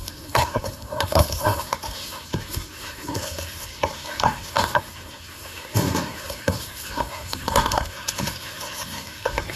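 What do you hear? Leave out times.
Bamboo sushi rolling mat being pressed and rolled by hand on a wooden board: irregular clicks and taps of the bamboo slats, a few sharper than the rest, over soft handling noise.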